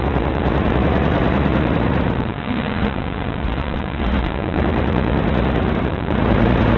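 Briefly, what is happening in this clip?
Motor and rotor of a 450-size RC model running steadily, heard through its own onboard camera's microphone as a hum of several evenly spaced tones under a rough, noisy wash.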